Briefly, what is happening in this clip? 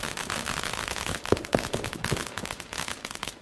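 Multi-tube fan-shaped firework fountain burning.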